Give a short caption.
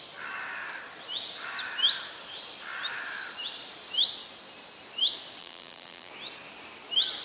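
Songbirds singing and chirping, with many short high chirps and quick falling notes repeating throughout.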